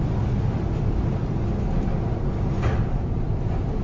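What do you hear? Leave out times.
Steady heavy rumble of a merchant ship under way at sea, heard on its open deck.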